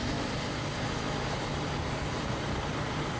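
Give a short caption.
Steady, loud road and engine noise of a vehicle travelling at highway speed, with engine hum under a continuous rush of road noise.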